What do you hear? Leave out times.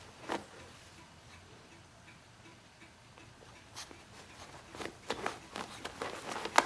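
Lhasa Apso puppy playing with a person's trouser leg on carpet.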